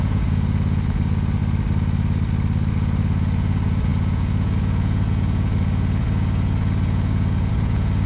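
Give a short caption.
A 16 hp Simplicity lawn tractor's engine idling steadily.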